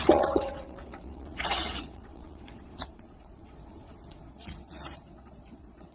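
Hands working a raw turkey in an enamel roasting pan: soft, wet squishing and rustling of the skin, with a few light knocks.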